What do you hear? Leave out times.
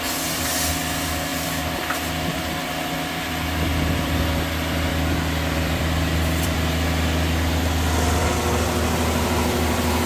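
Diesel engine of a Vermeer Navigator horizontal directional drill running steadily with a deep hum.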